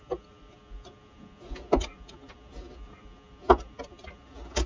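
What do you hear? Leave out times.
A utility knife drawn along a steel rule, scoring a soft vinyl sheet in a series of short, separate strokes.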